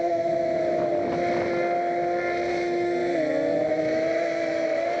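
Quadcopter's electric motors and propellers whining steadily, with a slight wobble in pitch, dropping a little lower a bit past halfway.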